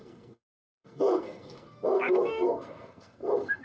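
A dog barking loudly, three barks, excited at other dogs it sees through a gate and wanting to run after them.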